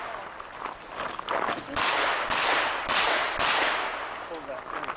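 Revolver fired four times in quick succession, about half a second apart, each shot trailing off after the crack.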